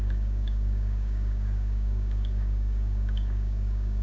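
Steady low electrical hum of background noise, unchanging throughout, with a few faint clicks.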